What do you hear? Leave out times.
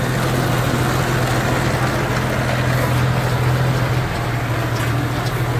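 John Deere 5045D tractor's three-cylinder diesel engine running steadily, driving a tractor-drawn straw baler whose pickup and chain-driven mechanism work close by, with a few sharp clicks.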